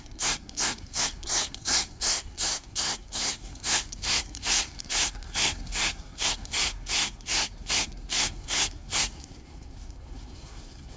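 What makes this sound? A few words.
hand rubbing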